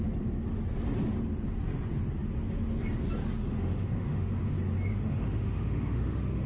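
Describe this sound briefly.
MWM 6.12 TCE six-cylinder turbodiesel of a VW 17.230 EOD bus running under way, heard from inside the cabin together with road noise. The deep engine note slowly rises and falls as the bus pulls, with a few brief clicks from the body.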